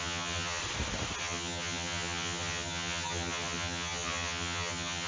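Large waterfall pouring over a tunnel mouth, heard from inside the tunnel: a loud, steady rush of falling water.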